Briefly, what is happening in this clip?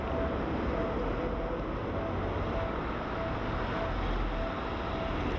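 A Seibu Shinjuku Line electric commuter train running up and passing close by, a steady rumble of wheels on the rails. Over it, a railway level-crossing warning bell rings in a steady repeating ding.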